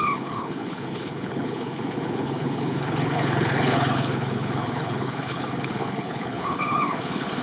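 Infant long-tailed macaque giving two short, slightly wavering coo calls: one right at the start and another about six and a half seconds in. Beneath them is a steady low rumble, as of road traffic, that swells in the middle.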